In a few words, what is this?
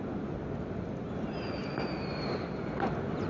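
crowd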